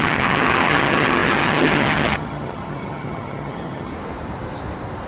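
Outdoor background noise: a steady hiss that drops suddenly about two seconds in at a cut, leaving a quieter, steady low rumble.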